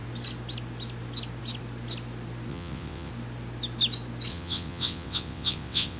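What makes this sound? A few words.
duckling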